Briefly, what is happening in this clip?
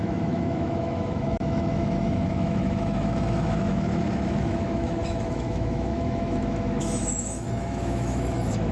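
Diesel engines of a telehandler and a feed mixer wagon running steadily, with a constant hum.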